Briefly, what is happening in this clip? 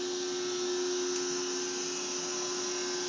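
Steady running-machinery hum made of two steady whining tones over a hiss.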